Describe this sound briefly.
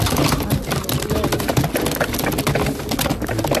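Domestic pigeons pecking grain off brick paving: a fast, irregular patter of small clicks.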